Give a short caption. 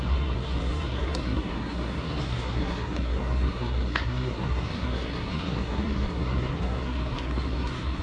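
Steady low rumble of background noise.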